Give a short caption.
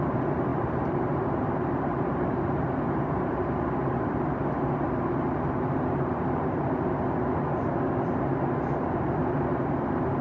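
Steady cabin noise inside a Boeing 737 MAX 8 airliner in flight: the even, low roar of its CFM LEAP-1B turbofan engines and the air rushing past the fuselage, with a faint steady hum.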